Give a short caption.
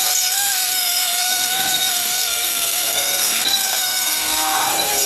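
Makita angle grinder running with an abrasive wheel pressed against a rusty steel air-compressor tank, scouring off rust and paint. A steady motor whine wavers slightly in pitch as the pressure on the wheel changes.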